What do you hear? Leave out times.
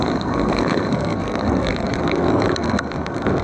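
Steady rushing noise of a bicycle riding on a wet street: tyres on wet pavement and wind on the bike-mounted camera's microphone. Several sharp knocks break in at irregular moments.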